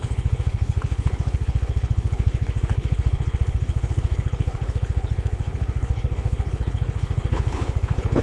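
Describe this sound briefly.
Motorbike engine running steadily on a rough dirt trail, under a heavy low rumble.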